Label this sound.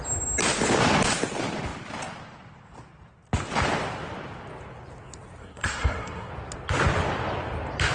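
shotgun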